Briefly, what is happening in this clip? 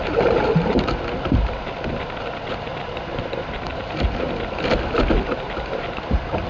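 Muffled sound picked up by a camera held under water.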